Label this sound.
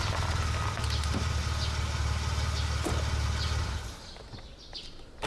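car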